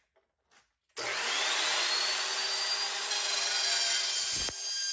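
Evolution metal-cutting chop saw starting about half a second in, its motor whine rising to speed, then the blade cutting through steel tubing with a loud, harsh noise. A heavy thump comes near the end and the saw keeps running.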